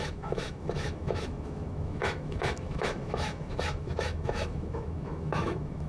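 Kitchen knife dicing tomatoes on a wooden cutting board: a run of sharp knocks, about three a second, the loudest a little under halfway through and thinning out near the end.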